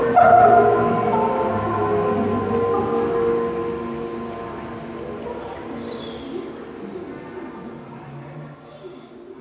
Venedig, Italien - Venice Biennale - British Pavillion
At the Venice Biennale 2022 inside the british pavillion. The sound of black female voices in an installation work " Feeling her way" by Sonia Boyce - feat. Errollyn Wallen, Jacqui Dankworth, Poppy Ajudha, Sofia Jernberg and Tanita Tikaram.
international ambiences
soundscapes and art environments